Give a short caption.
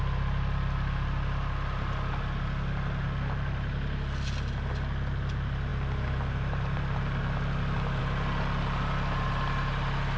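Kubota compact tractor's diesel engine running steadily while its front loader scoops crushed stone from a pile.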